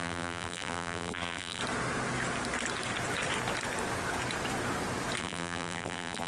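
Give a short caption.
Scattered small clicks and rustles of fishing line and tackle being handled in a kayak, with a few short louder scrapes, over a low steady hum.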